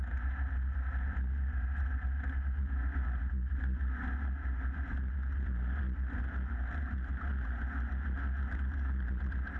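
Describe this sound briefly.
Off-road race buggy's engine running steadily at racing speed across a dirt course, heard from on board the car.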